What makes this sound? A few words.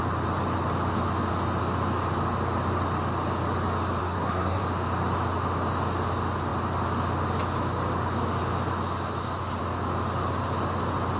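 machinery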